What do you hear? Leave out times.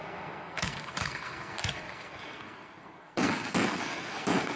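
Aerial firework shells bursting overhead: about eight sharp bangs at uneven intervals, several close together, each trailing off in a rolling echo.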